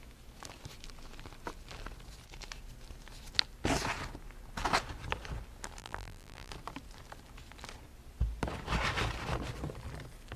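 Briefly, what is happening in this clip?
Hand crushing and squeezing crumbled blocks of BSN gym chalk: irregular soft crunches and crumbles.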